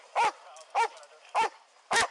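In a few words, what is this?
dog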